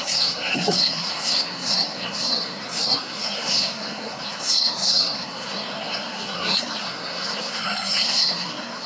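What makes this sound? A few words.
bird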